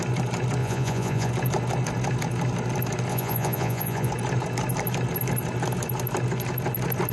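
Electric sewing machine running steadily, its needle stitching a seam across a folded paper bag with a rapid ticking over the motor hum. It starts abruptly and stops near the end.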